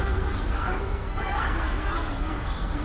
Hufeland Oberschule, Walter-Friedrich-Straße, Berlin-Buch - street ambience near school
street in front of Hufeland school, only a few pupils around, the sound of a gong
(Sony PCM D50, DPA4060)